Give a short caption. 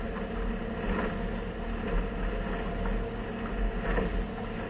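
A motorboat's engine running steadily under way.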